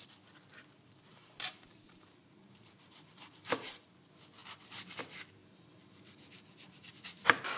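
Chef's knife cutting a tomato on a plastic cutting board: quiet slicing strokes with a few sharp taps of the blade on the board, the loudest about seven seconds in, followed by a short scraping stroke.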